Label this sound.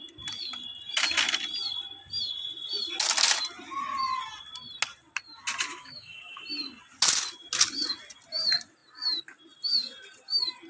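pigeon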